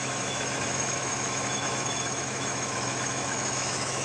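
Supercharged Nissan 350Z V6 idling steadily while its single large Flex-a-lite Black Magic electric radiator fan runs, a constant rush of air over the engine's hum. The fan has switched on at about 210 °F coolant temperature and is pulling the engine temperature down.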